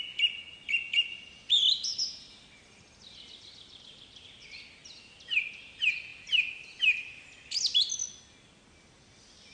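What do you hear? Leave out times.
Wild songbirds singing.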